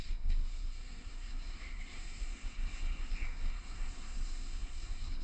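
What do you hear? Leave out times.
Wind buffeting an action camera's microphone, with the rush and scrape of a snowboard sliding over snow. The noise runs on unbroken, with a heavy low rumble.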